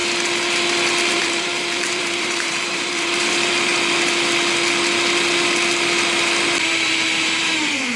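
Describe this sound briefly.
Kenwood electric spice grinder grinding a load of whole spices (cloves, cinnamon, black peppercorns, cumin) to a fine powder: the motor runs with a loud, steady whine and blade whirr.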